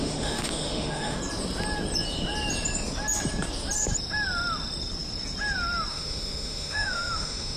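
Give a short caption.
Birds singing and calling in open countryside.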